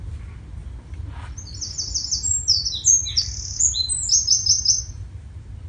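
A small songbird singing one high-pitched phrase of about three and a half seconds, starting near two seconds in: quick runs of repeated notes, a stretch of varied notes, then another fast run of repeated notes. A faint low rumble sits underneath.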